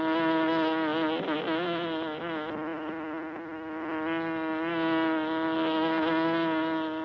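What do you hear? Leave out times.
Honey bees buzzing, in several recordings cut together. First comes a dense, even hum of many bees.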